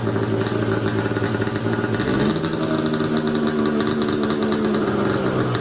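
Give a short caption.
Engine-swapped John Deere Gator UTV's 100 hp engine running through a chopped, short exhaust.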